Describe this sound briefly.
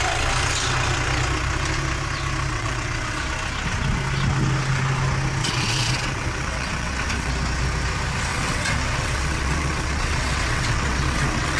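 Farm tractor's diesel engine running steadily under load while it works a rear-mounted bucket loader into a pile of rubble, with a few short clanks and scrapes.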